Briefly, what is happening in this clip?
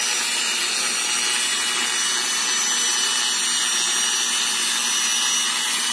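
Electric rotary polisher running steadily, spinning a small foam pad on a long extension shaft against car paint: a constant high motor whine over a loud hiss.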